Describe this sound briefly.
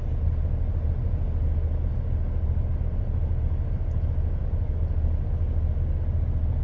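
Steady low engine and road rumble heard from inside a vehicle's cab as it creeps forward in slow traffic.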